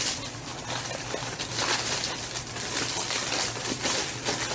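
Rustling and irregular light clicks of objects and packaging being rummaged through and handled.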